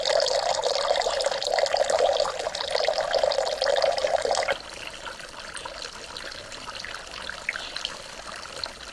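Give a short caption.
Water pouring and trickling into a small pond.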